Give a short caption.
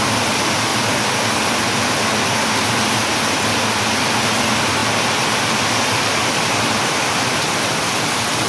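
Heavy rain pouring steadily onto wet brick paving and flooded ground, an even, unbroken hiss.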